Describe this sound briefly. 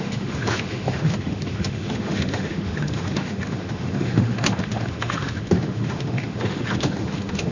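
Water lapping against the side of a small outrigger canoe.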